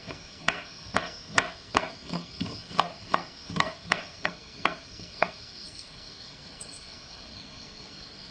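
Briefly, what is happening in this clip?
Knife chopping shaved dark chocolate against a wooden cutting board.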